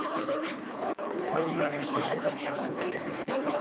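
A man talking in Hindi, with other voices chattering in the background.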